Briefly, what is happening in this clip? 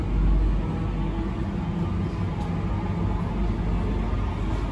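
Running noise inside a Queensland Rail suburban electric train in motion: a steady low rumble with a faint whine.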